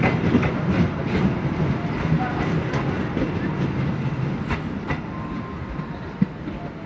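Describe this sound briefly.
Passenger train coaches rolling past on the rails, the wheels clicking over rail joints.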